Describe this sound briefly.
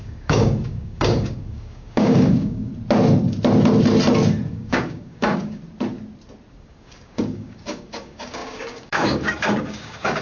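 Pneumatic air chisel hammering through a car's steel floor pan in bursts.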